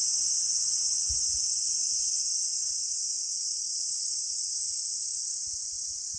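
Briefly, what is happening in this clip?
A steady, high-pitched chorus of insects chirring without a break.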